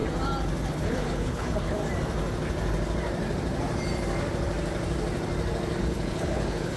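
A children's fairground ride's machinery running with a steady low hum, with people talking in the background.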